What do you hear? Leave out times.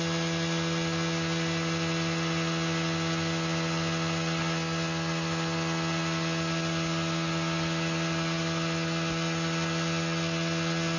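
Motorcycle engine run at full throttle on a test stand.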